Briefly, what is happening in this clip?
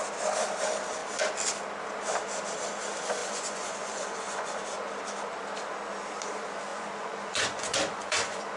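Handling noise: scattered light clicks and taps.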